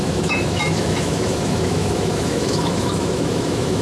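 Tap water poured from a glass beaker into another glass beaker of snow polymer powder: faint pouring and dripping, with a couple of light ticks about half a second and a second in, over a steady low background hum.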